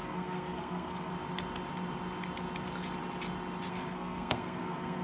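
Knife slicing carrots on a plastic cutting board: irregular short taps and crisp cuts, with one louder tap near the end, over a steady hum.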